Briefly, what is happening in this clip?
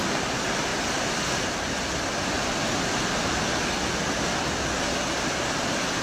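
Muddy floodwater rushing down a street.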